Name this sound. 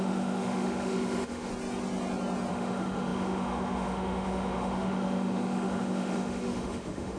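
boat engine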